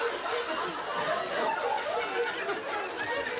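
Many children's voices chattering and talking over one another, with no single voice standing out.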